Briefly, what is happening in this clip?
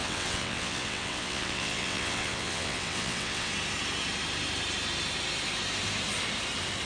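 Steel pipe production line running.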